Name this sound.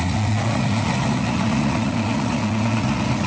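car engine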